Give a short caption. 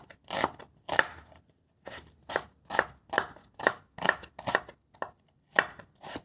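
Large kitchen knife slicing onion on a wooden chopping board.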